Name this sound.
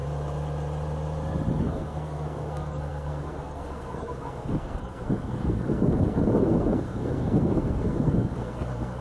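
motorcycle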